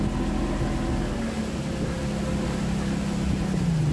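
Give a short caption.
A small motorboat's engine runs steadily at cruising speed.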